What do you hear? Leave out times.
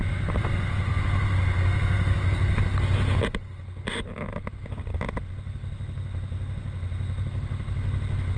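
ATV engines idling with a steady low hum over the rush of river rapids.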